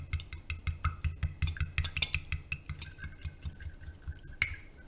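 A fork beating a raw egg in a small glass bowl, its tines clicking against the glass in a fast, steady rhythm. A short, louder noise comes near the end.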